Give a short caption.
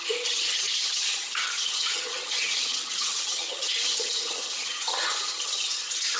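Water running from a bathroom sink tap while hands splash and rinse in it.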